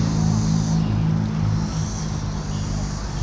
Soundscapes > Urban
AMBPubl-Summer City Park with large fountain and walking path, birdsong distant traffic, Eden Park Wedding Gazebo QCF Cincinnati Ohio Zoom H4n Pro
The Wedding Gazebo in Eden Park, Cincinnati, Ohio. A large fountain and walking trail. Passing traffic, birdsong, wind.
day, fountain, summer, birdsong, park, traffic